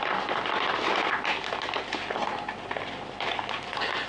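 Plastic bag crinkling and rustling as a tightly packed, folded quick start guide is worked out of a small waterproof resealable pouch: irregular crackles and rustles, easing off about three seconds in and picking up again near the end.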